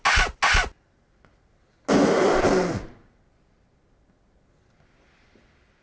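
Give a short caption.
A man coughing after a dry hit from a vape.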